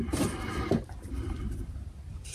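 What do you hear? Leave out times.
Wide felt-tip permanent marker rubbed along the edges of a clamped stack of thin wooden planks, a quiet scratchy sound in short irregular strokes as the edges are inked black. A few light knocks from handling the plastic spring clamps and the plank stack are mixed in.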